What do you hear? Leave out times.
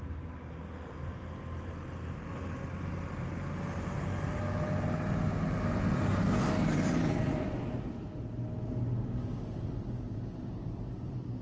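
Tractor engine approaching along the road and growing steadily louder.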